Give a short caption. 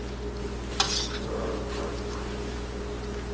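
A metal knife working cream frosting over a cake, giving a few light clicks and taps.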